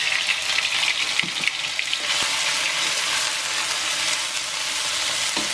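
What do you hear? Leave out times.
Ground chili spice paste sizzling as it stir-fries in hot oil in a wok.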